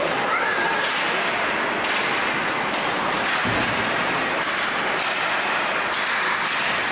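Ice hockey play on an indoor rink: a steady wash of skates on ice and arena noise, with sharp hissing skate scrapes and stick-and-puck taps. A dull thump comes a little under three and a half seconds in.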